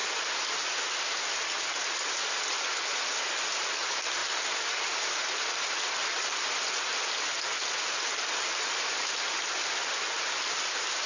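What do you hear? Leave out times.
Steady rain: an even hiss of falling rain with a fine patter of drops, unchanging in level.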